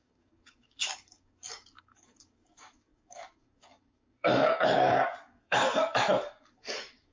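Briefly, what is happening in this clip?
A man coughing hard.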